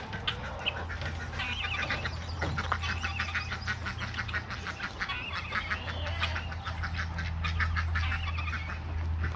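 A flock of backyard chickens clucking and calling, many short overlapping calls running on without a break.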